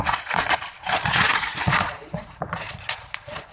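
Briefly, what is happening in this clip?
Parcel packaging being handled and unwrapped by hand: irregular rustling and crinkling with scattered sharp taps and knocks.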